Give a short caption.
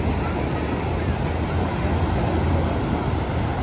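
Steady rush of water from a wave pool's surf washing up the sand and the waterfalls spilling down the artificial volcano, with the chatter of a crowd of swimmers mixed in.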